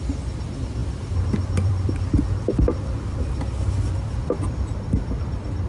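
A few small clicks and knocks as a new brake pad is handled and fitted into the caliper carrier bracket's spring clips of a Subaru BRZ front brake. The loudest come about two and a half seconds in, with more a second or two later.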